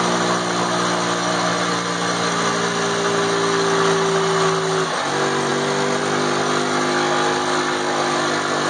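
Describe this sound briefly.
A 50cc ATV engine running at high, steady revs during a chained burnout, held against the rev limiter.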